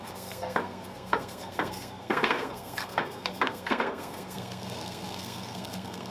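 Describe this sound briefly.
Kitchen clatter: irregular bunches of knocks and scrapes from metal utensils against pans and a stainless-steel tray, over a steady low hum.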